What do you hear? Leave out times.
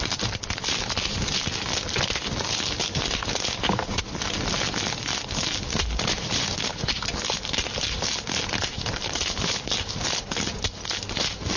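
Dense crunching and crackling of gym chalk blocks crushed and crumbled between bare hands, sped up to double speed, so the clicks come thick and fast without a break.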